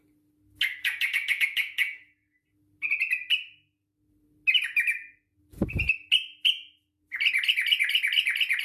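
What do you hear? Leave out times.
Yellow-vented bulbul singing.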